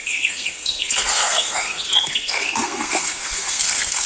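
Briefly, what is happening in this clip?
Small birds calling in quick, repeated high chirps.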